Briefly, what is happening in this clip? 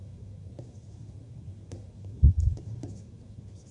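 A stylus scratching and tapping on a tablet while writing by hand, in faint scattered clicks and short scrapes.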